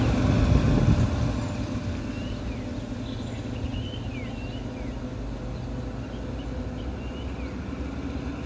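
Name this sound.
vehicle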